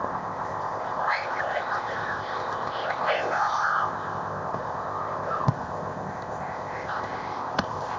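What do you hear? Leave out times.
Distant shouts and calls of football players on an open pitch during play, coming in short bursts several times over a steady background hiss.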